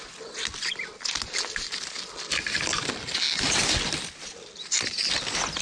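Undergrowth rustling, with many sharp clicks of twigs and stems snapping, as someone pushes through brush picking royal fern (zenmai) shoots.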